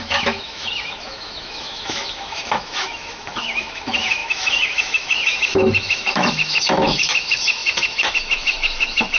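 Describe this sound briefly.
Machete chopping into a hollow bamboo tube.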